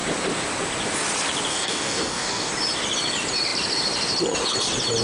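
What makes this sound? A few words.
bird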